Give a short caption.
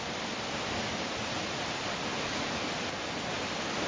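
A large waterfall.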